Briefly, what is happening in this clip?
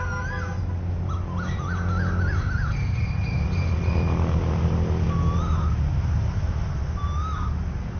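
Asian koel calling.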